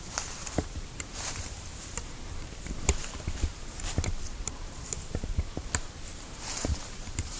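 Footsteps through leaf litter: irregular crunching and rustling steps, with a low rumble underneath.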